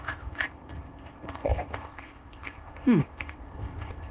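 A person chewing a chewy sweet, with small wet mouth clicks. About three seconds in, a short loud vocal sound falls in pitch.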